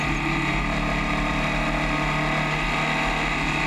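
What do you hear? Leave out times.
Onboard sound of a Formula First race car's air-cooled Volkswagen 1600 flat-four engine under full throttle, its pitch climbing steadily.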